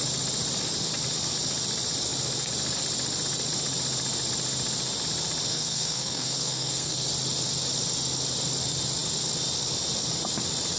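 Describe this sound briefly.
Steady high-pitched chorus of insects, crickets and the like, droning on without a break.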